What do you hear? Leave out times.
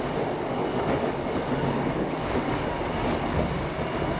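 Seoul Subway Line 1 train running, heard from inside the passenger car: a steady loud rumble of the car on the track, with faint steady tones and a few scattered clicks.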